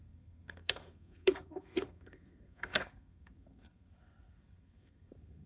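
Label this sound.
sewing machine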